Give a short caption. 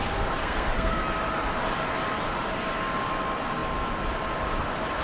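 Twin turbofan engines of a Boeing 777-300 airliner running steadily as it rolls along the runway: a continuous jet rush with a steady fan whine on top.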